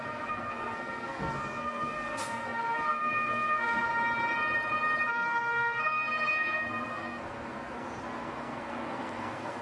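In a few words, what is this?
fire truck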